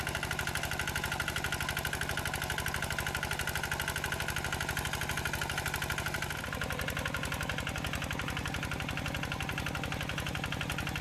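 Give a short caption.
Quick G3000 two-wheel hand tractor's single-cylinder diesel engine running steadily with a rapid, even beat as it pulls a plough through wet paddy soil.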